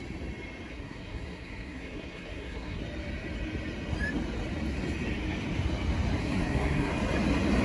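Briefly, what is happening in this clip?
Freight cars of a passing train (tank cars and covered hoppers) rolling by, their steel wheels rumbling on the rails.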